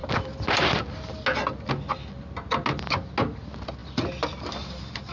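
Flat screwdriver prying at a washing machine's plastic front control-panel cover, a string of sharp clicks and knocks as the cover's plastic locking clips are levered free; the loudest clatter comes about a second in.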